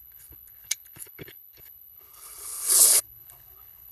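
Paintbrush dabbing and brushing thick paint on paper in short faint strokes, with a sharp click about half a second in. Near the end a hissing rush swells up and cuts off suddenly.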